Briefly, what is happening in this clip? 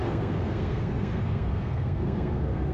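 Jet engines of a Boeing airliner at takeoff power during the takeoff roll and climb-out: a loud, steady rush of engine noise.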